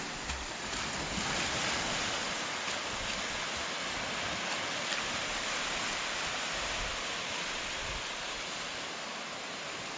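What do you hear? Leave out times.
Small surf breaking and washing up over a flat sandy beach, with wind buffeting the microphone.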